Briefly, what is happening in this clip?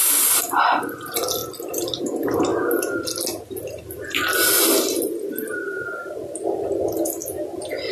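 A person slurping and chewing saucy spicy instant noodles.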